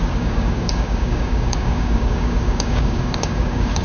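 About six faint, spaced single clicks from a computer keyboard and mouse as text is cleared from a document.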